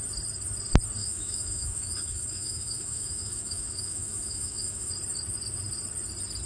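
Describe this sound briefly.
A steady chorus of insects trilling, in two high, fast-pulsing pitches.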